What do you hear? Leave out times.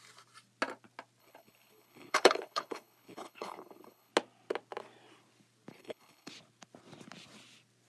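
Small plastic toy figurines being picked up, moved and set down on a sheet of cardboard: irregular light clicks and knocks with brief scrapes.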